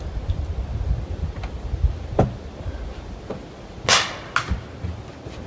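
Paintball pistol shots: one sharp, loud pop about three and a half seconds in, then a quieter second pop half a second later.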